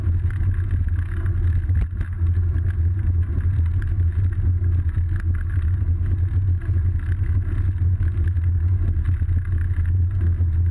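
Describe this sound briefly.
Steady, loud, deep rumble of wind and road vibration picked up through a seat-post-mounted GoPro's waterproof housing as a bicycle rides over a wet paved bike path, with a constant patter of small knocks and rattles.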